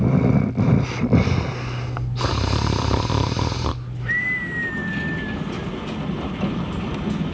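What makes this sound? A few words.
snoring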